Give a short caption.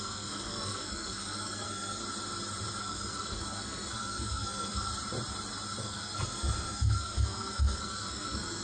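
Battered apple rings deep-frying in a pan of hot oil: a steady crackling sizzle.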